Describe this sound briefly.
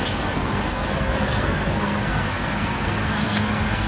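Outdoor ambience: a steady low hum under a noisy background, with a few faint bird chirps.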